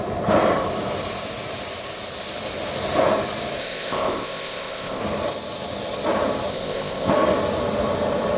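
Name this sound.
steam locomotive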